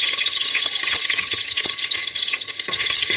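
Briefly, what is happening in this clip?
Green chillies and whole tempering spices sizzling and spluttering in hot sesame oil in an open pressure cooker: a dense crackling hiss with sharp pops now and then.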